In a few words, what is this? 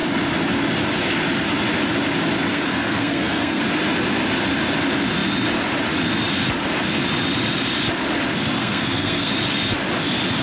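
jet engine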